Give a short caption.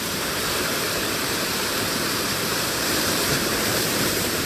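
Ocean surf washing in and breaking over the boulders of a rock jetty, swelling in several long surges of foaming water, with wind buffeting the microphone.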